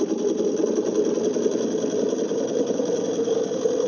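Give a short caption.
Muffled underwater sound picked up by a waterproof action camera submerged in a swimming pool.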